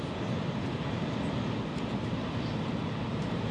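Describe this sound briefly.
Running noise heard inside a Taiwan High Speed Rail 700T train at speed, a Shinkansen-type sound: a steady, deep rumble of wheels on rail and air rushing past the car.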